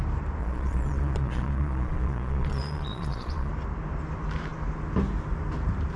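Outdoor background: a steady low rumble with a few short bird chirps between about a half and three seconds in, and a single knock near five seconds in.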